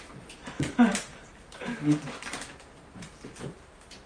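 Plastic grocery bags and packaging rustling and crinkling as they are handled, under short bits of voice: an exclamation about a second in and a laugh near the middle.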